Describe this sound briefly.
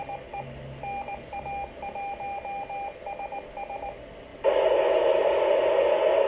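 Amateur radio receiver on the ISS FM repeater downlink, giving loud static hiss.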